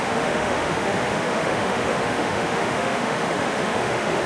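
Creek water rushing, a steady even wash of noise.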